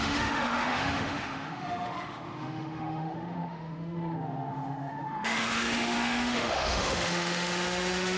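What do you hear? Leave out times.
Two racing cars, a Toyota AE86 and a Mitsubishi Lancer Evolution III, run hard on a twisty road: their engine notes rise and fall through gear changes, with several bursts of tyre squeal as they take the corners.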